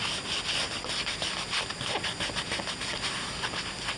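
Fingers pressing and rubbing pieces of leather, with soft rustling and scattered small clicks and creaks, a few a little louder about a second and two seconds in.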